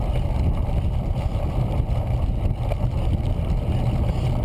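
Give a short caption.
Steady loud wind rumble and riding noise from a cyclocross bike ridden fast over grass, picked up by a GoPro Hero 1 in its housing; it dips briefly a few times.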